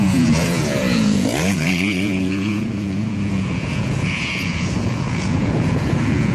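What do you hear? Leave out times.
Several motocross bikes' engines revving hard around the track, overlapping, their pitch rising and falling again and again with throttle and gear changes.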